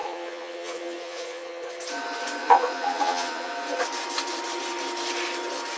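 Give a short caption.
Hand work on aluminium motorcycle engine castings.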